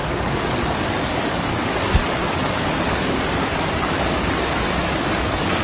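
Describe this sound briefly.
Steady rush of a waterfall and its stream, running high with rainy-season water, broken by a few brief knocks.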